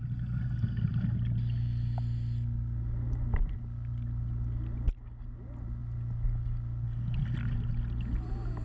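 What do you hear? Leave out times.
Underwater pressure-washer jet from a diver's lance, hissing steadily.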